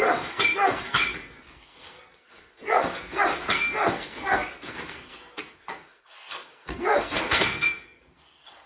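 Three quick flurries of strikes on a heavy bag, each a run of four or five hits in about a second and a half, mixed with sharp pitched vocal cries.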